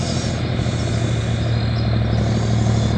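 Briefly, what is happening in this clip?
Pickup truck engine running with a steady low drone.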